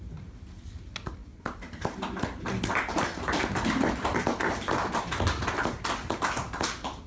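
A small audience applauding after a poem, the clapping starting about a second in and dying away near the end.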